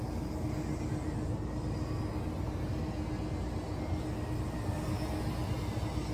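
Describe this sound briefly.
UTO U921 camera quadcopter's motors and propellers whirring in flight over a steady hum. The whine rises and falls in pitch several times as the quad manoeuvres.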